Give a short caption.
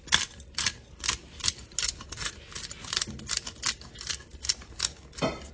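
Black pepper being ground from a hand pepper mill.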